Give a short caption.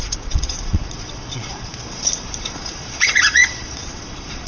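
A Redbone coonhound puppy at play.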